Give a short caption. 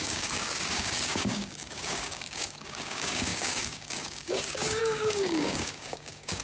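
Hands unpacking a delivery box: packaging rustling in irregular bursts, now louder, now quieter. A few short wordless vocal sounds from a woman come in between.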